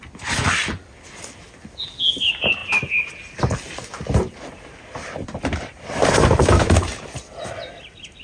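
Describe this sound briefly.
Canvas tarpaulin cover of a small car trailer being unfastened and opened at the rear: rustling and flapping.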